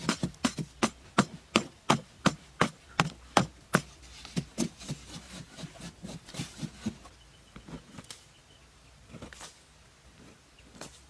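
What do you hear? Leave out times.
Two people chopping hard clay soil with hand-held digging sticks.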